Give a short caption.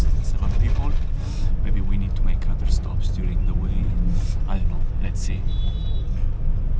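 Steady low rumble of a bus engine and road noise heard inside the moving bus's cabin, with scattered small rattles and knocks.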